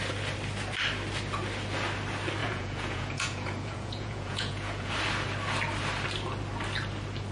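A person chewing a mouthful of som tam (green papaya salad), with three short sharp clicks spread through the chewing.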